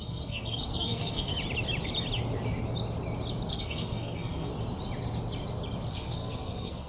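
Many small birds singing and chirping together in a morning chorus, over a faint steady low hum, fading in at the start.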